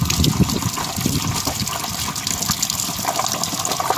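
Gasoline gushing from the fuel tank drain of a Caterpillar 955L loader and splashing over a plastic container onto the machine's steel frame: the drain is running uncontrolled and spilling fuel everywhere.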